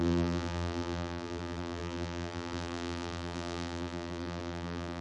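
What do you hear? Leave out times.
Homemade propane forge burner made from 9 mm copper pipe, fed straight from a BBQ gas hose with no regulator, burning with a steady rushing hiss of gas and flame.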